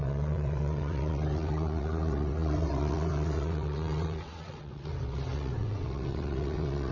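Tractor's diesel engine running steadily during a wheel-spinning sand stunt. It drops briefly about four and a half seconds in, then picks up again at a slightly lower pitch.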